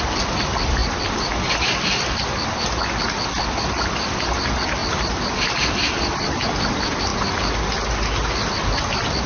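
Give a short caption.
Autumn crickets singing in a steady chorus: a continuous high-pitched shrill with a fast pulsing trill below it, over a soft even hiss.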